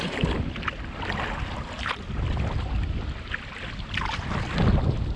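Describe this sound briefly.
Kayak paddle strokes splashing and dripping as the kayak moves through marsh water and lily pads, with wind gusting on the microphone.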